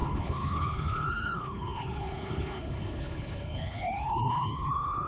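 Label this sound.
siren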